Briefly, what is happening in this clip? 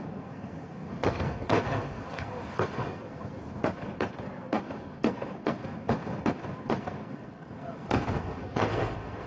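Fireworks display.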